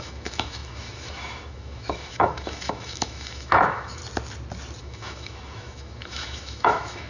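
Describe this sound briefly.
A spatula working stiff corn masa dough in a mixing bowl: irregular knocks and scrapes against the bowl.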